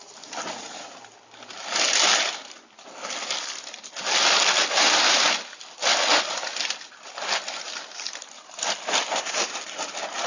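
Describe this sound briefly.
Large clear plastic bag full of ground polystyrene foam beads being handled and lifted.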